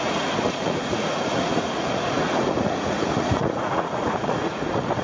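Surf breaking and washing up the beach as a loud, steady rush, with wind buffeting the microphone.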